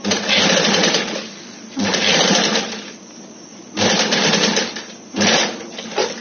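Industrial lockstitch sewing machine stitching a zipper strip onto bag fabric in short runs: three bursts of about a second each with pauses between, then a brief fourth run and a few light clicks near the end.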